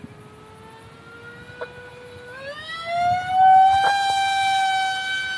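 XING E Pro 2207 brushless motor spinning a three-blade 5x4.5 propeller on a small RC plane in flight: a thin, high whine, steady at first. About two and a half seconds in it speeds up, rising in pitch and growing louder, then holds at the higher note.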